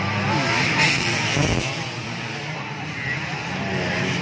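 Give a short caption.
Motocross dirt bike engines revving up and down as bikes ride through a muddy section of track, with onlookers' voices over them.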